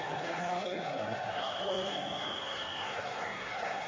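Voices of a crowd in an arena hall, with a referee's whistle giving one long steady blast about one and a half seconds in, stopping the wrestling bout.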